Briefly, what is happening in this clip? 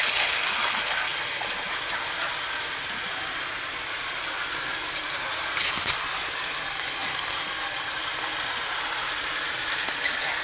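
Tiny electric motor of a Tomy Q Train toy train running along its plastic track: a high, hissy whir that swells and fades as the train passes close.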